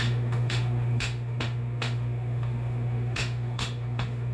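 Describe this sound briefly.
Clear acrylic stamp block tapped again and again on ink pads while inking a leaf stamp.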